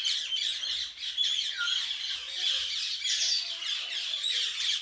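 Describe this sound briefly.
Common myna giving a continuous run of harsh, rapid squawks and chatter, with a few short, lower notes mixed in.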